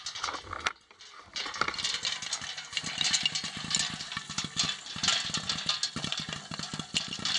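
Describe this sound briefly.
Popcorn popping in a covered metal pot, kernels hitting the lid.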